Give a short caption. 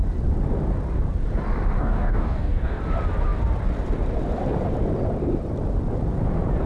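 Airflow buffeting the microphone of a paraglider pilot's camera in flight.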